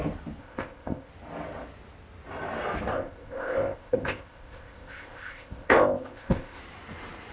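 Hand tools and parts being handled in an engine bay: scattered sharp clicks and knocks with rubbing and scraping between them, the loudest knock about five and a half seconds in.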